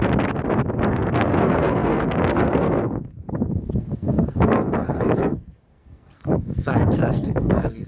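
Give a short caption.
Gusty wind buffeting the microphone.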